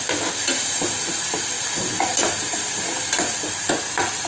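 Masala paste of onion, garlic, ginger and green chilli sizzling in hot oil in a small pan while a steel ladle stirs it, clicking and scraping against the pan at irregular moments over a steady sizzle.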